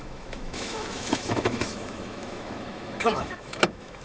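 Rushing noise inside a 4x4's cabin, with a few light clicks, then a sharp click near the end as the rear door's inside handle and latch are pulled.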